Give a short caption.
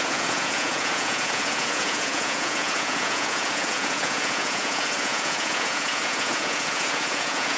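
Miniature railway train running along the track, heard from the carriage: a steady running noise with scattered sharp clicks.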